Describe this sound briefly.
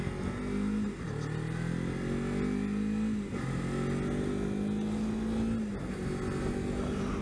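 Kawasaki Ninja 300's parallel-twin engine pulling away and accelerating through the gears.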